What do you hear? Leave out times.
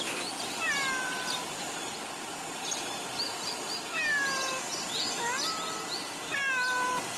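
Cats meowing.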